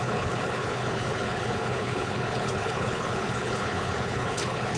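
Steady mechanical hum with an airy hiss, at an even level throughout, with a few faint light clicks as pieces of dried fish drop into a large aluminium pot.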